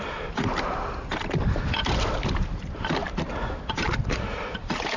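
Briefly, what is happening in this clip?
Steel-tipped ice chipping bar striking and chipping ice, opening a hole over an under-ice beaver set.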